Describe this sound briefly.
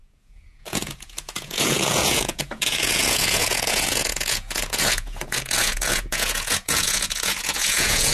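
Velcro strips being ripped apart with a crisp, crackly tearing sound.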